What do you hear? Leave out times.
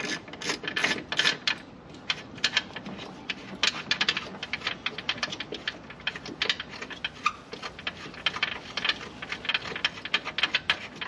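Hand ratchet with a T40 Torx bit clicking as it backs out long screws, in repeated runs of quick clicks with short pauses between strokes.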